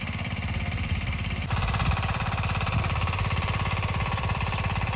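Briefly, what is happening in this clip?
A small engine running steadily with a fast low thumping.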